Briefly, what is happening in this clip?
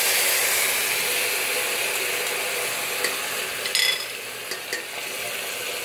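Yogurt and turmeric paste going into hot mustard oil in a pressure cooker.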